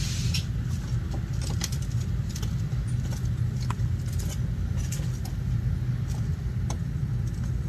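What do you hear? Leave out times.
Steady low background hum with faint, scattered small clicks and a few soft rustles.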